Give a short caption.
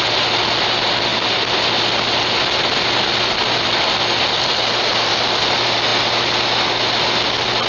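Honda Gold Wing motorcycle cruising at steady highway speed: constant wind rush over the windscreen with a steady low engine and road hum underneath.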